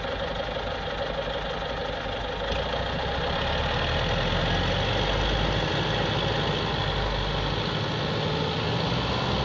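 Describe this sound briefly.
Ikarus 211 bus's IFA W50 diesel engine idling.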